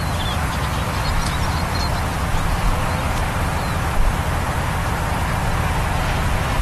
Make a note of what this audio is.
Soundscapes > Nature
Boardwalk leading down to secluded public beach, early morning, seagulls, birds, wind, distant traffic